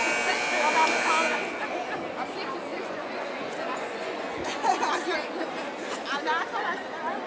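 Gymnasium scoreboard buzzer sounding once for about two seconds as the halftime clock runs out, followed by crowd chatter echoing in the gym.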